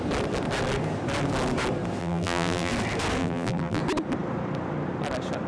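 Men's voices and laughter over a loud, steady hiss of background noise.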